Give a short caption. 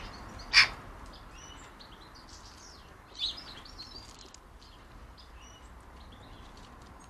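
Small birds chirping on and off.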